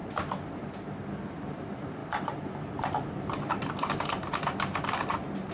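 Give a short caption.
Mechanical keyboard with Outemu blue clicky switches being typed on: a few separate keystrokes.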